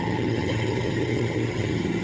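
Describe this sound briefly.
Rice combine harvester's diesel engine running with a steady hum while it cuts and threshes rice.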